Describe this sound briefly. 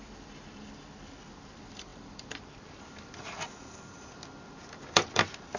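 Hands handling a thin clear-plastic RC truck body shell painted red, a Tamiya JB23 Suzuki Jimny, and its peel-off film. A few light clicks and a short rustle come first.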